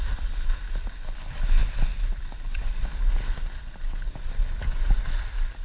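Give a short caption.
Skis sliding and scraping over packed snow on a downhill run, the hiss swelling and fading in waves, with heavy wind rumble on the microphone and occasional sharp clicks.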